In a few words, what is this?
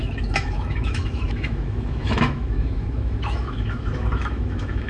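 coffee machine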